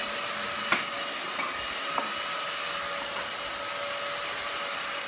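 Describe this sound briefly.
About ten sharp, irregularly spaced hammer taps on a wooden door frame, as a carpenter works along its edge with a hand tool. Under them a machine runs with a steady hum and a high tone.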